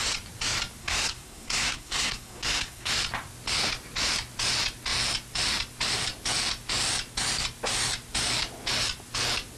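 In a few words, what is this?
spray paint can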